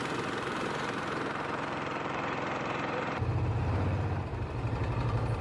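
Outboard motor of a small metal boat under way, a steady engine drone. About three seconds in, the sound changes abruptly to a louder, deeper hum.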